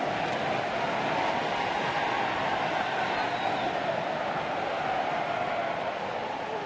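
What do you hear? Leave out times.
Boxing arena crowd: a steady hubbub of many voices blending into a continuous din.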